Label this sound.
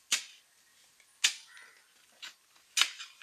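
digging tool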